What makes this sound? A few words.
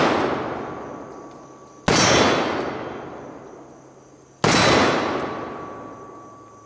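revolver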